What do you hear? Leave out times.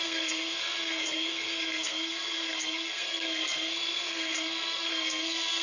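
Electric airless paint sprayer running while spraying paint onto a wall: its pump motor makes a steady high-pitched whine with a regular light clicking.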